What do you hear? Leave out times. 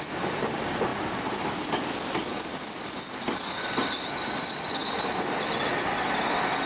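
Train wheels squealing on the rails as a train moves through the station: a high, steady squeal over the running noise.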